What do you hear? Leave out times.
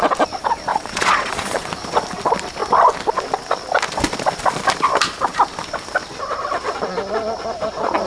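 A flock of chickens clucking in a pen, with many sharp clicks scattered through.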